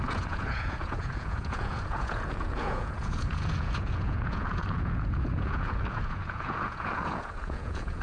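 Ride noise of a mountain bike on a dirt trail: wind buffeting the microphone over the rough hiss of tyres rolling on dirt and dry leaves, with a few sharp rattles or knocks near the end.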